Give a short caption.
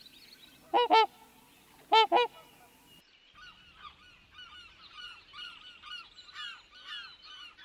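A run of different bird calls, one kind after another: a few short sharp calls.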